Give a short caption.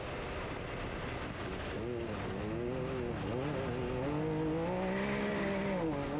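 Can-Am Maverick X3's turbocharged three-cylinder engine at full race pace, heard from inside the open cab: the revs climb and drop again and again as the throttle is opened and lifted. Under it runs a steady rush of tyres on the dirt track and wind.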